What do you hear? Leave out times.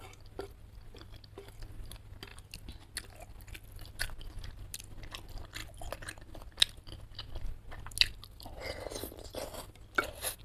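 Close-miked chewing of spicy chicken noodles and chicken meatballs: a steady run of small wet mouth clicks.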